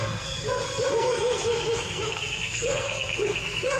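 Macaque calls: a quick run of about five short rising-and-falling cries about a second in, then single cries every half second or so. A steady, evenly pulsed high insect trill runs beneath them from about a second in.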